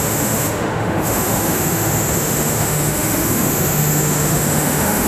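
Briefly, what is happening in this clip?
Flipdot display panels of a kinetic fountain sculpture clattering steadily as their many small electromagnetic dots flip, a dense grainy rattle, over a steady low hum.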